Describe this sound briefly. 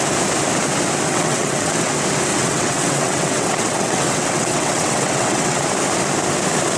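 Boeing B-17 bomber's Wright Cyclone nine-cylinder radial engines idling steadily after startup, propellers turning, with no change in pitch or level.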